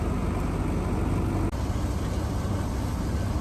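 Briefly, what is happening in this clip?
Tractor-driven threshing machine running under load, its tractor engine and spinning threshing drum making a steady, loud mechanical din as bundles of dry crop stalks are fed in.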